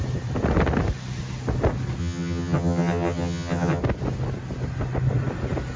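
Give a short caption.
A motorboat's outboard motor runs steadily under way, a constant low hum, with wind buffeting the microphone and water rushing past the hull.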